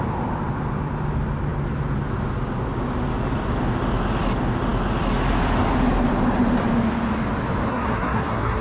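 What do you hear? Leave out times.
Continuous highway traffic passing close by: truck, car and motorbike engines with tyre noise, swelling and fading as each vehicle goes past.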